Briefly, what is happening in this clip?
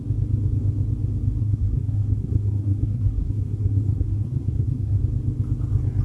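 Freight train passing at a distance: a steady low rumble, muffled through window glass.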